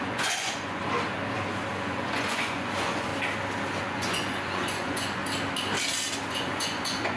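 Kitchen clatter: frequent short, sharp clinks and knocks of metal utensils and dishes over a steady machine hum.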